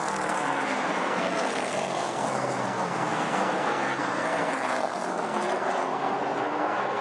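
Super stock race cars' engines running at speed on an oval track, a loud steady drone whose pitch rises and falls as the cars pass.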